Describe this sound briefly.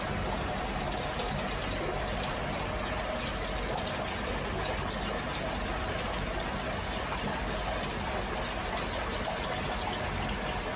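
Steady trickling and bubbling of water in a home aquarium, from the air bubbles and the water circulation.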